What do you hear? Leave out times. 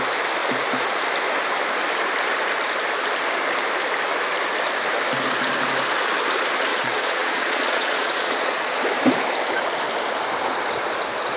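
Steady rushing hiss of river water flowing over a shallow run.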